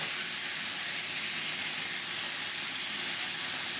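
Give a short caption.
Beef steak dusted with cornstarch sizzling steadily as it fries in a little oil in a non-stick frying pan.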